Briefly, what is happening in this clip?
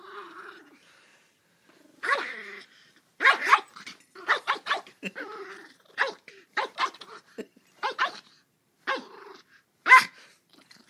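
Yorkshire terrier growling and barking in play: runs of short, sharp barks and yaps broken by stretches of low growling. It is mock aggression, the dog wagging his tail as he plays.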